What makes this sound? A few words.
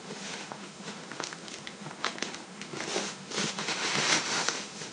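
newspaper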